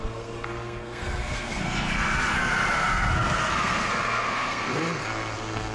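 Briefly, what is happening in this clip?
Radio-controlled model aircraft flying past overhead.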